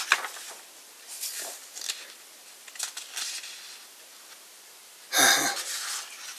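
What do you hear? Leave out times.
Pages of a large hardcover book being turned by hand: repeated paper rustles and swishes with soft slaps as the pages settle.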